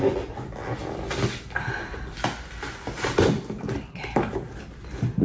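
Cardboard box being opened by hand: scissors cutting packing tape and the cardboard flap scraping and tearing, with scattered clicks and a sharp knock nearly three and a half seconds in.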